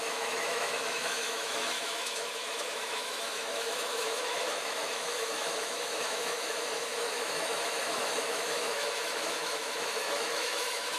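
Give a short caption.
Portable horizontal metal-cutting band saw running, its blade cutting through flat bar stock with a steady sawing noise.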